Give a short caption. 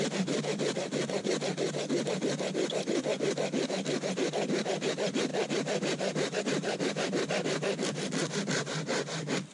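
Hand saw cutting through the trunk of a small green tree, steady back-and-forth strokes of the blade in wood.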